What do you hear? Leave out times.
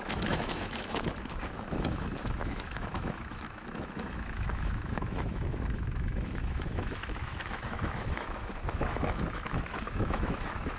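Mountain bike ridden along a dirt trail: wind buffeting the camera microphone over tyre rumble and the rattling clicks of the bike.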